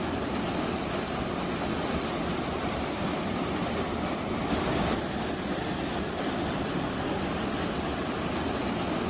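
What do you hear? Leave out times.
Waterfall pouring down a rock face: a steady, dense rush of falling water.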